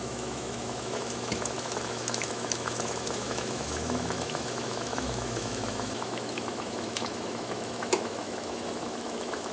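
Egg-and-flour-coated fish cakes frying in hot vegetable oil: a steady sizzle with many small scattered pops and crackles, one sharper pop about eight seconds in.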